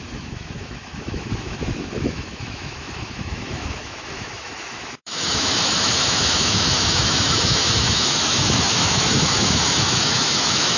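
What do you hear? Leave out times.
Floodwater rushing over a stone masonry dam spillway. The first part is quieter and gusty in the low range.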